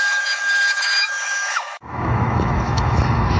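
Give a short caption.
Router motor whining at high speed, a steady high-pitched whine, as it mills a pocket in an aluminium part on an XY table.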